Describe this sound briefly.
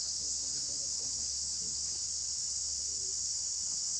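Dense insect chorus: a loud, steady, high-pitched drone that runs without a break.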